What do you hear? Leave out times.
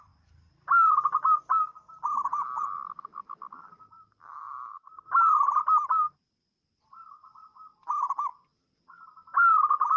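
Zebra dove (perkutut) cooing.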